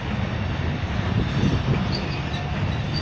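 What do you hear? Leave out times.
Freight train cars rolling away along the track, a steady low rumble of wheels on rail.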